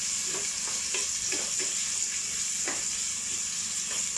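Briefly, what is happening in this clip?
Sliced onions and garlic sizzling steadily in hot oil in a metal pot, with scattered clicks and scrapes of a wooden spatula stirring them against the pan.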